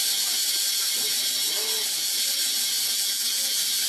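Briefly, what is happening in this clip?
Small benchtop belt-and-disc sander running, a steel knife blade held against its narrow belt and being ground.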